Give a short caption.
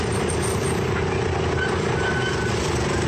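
Miniature amusement-park train running steadily along its track: a constant engine drone with a steady hum over the rumble of the ride.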